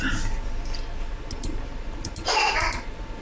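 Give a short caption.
A series of quick computer-mouse clicks, about eight in all, as figures are entered on an on-screen calculator.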